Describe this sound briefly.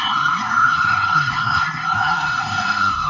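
Truck-mounted siren wailing in slow cycles.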